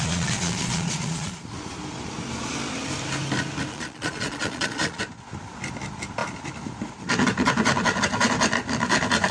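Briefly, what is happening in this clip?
Wooden cricket bat handle being hand-filed or rasped: continuous scraping strokes.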